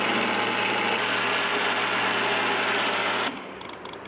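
Electric mixer grinder running with a steady hum, blending pomegranate with milk into juice. It gets a little quieter about a second in and is switched off about three and a half seconds in, cutting out suddenly.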